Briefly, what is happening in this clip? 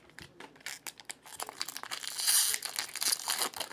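Foil wrappers of Topps Chrome Jumbo baseball card packs crinkling in irregular bursts as the packs are handled and opened.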